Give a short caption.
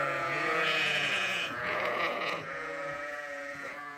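A flock of Suffolk ewes and lambs bleating, many calls overlapping one after another, some low-pitched and some higher.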